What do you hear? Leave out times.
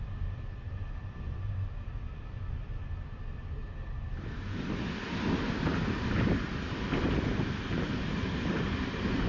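Sleeper coach running on rails.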